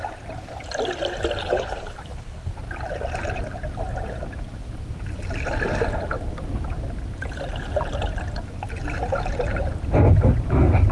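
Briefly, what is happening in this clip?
Water heard from just under a moving kayak's hull.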